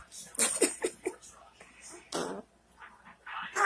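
A baby blowing raspberries with his mouth pressed against an adult's arm: irregular short spluttering bursts, a quick run of them about a second in and stronger ones about two and a half seconds in and near the end.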